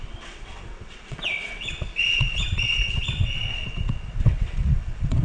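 A bird calling: a short falling whistle, then a quick run of repeated chirps, over a low rumble that gets stronger near the end.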